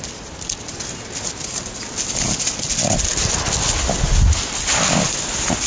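Footsteps and rustling through tall grass and brush, with crackling stems and low thuds, starting about one and a half seconds in after a quiet start. A pug snuffles close by.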